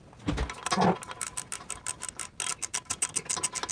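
Ratcheting wrench clicking as it is swung back and forth to loosen small 8 mm nuts, in two runs of rapid, even clicks, the second longer, with a duller knock just before the first run.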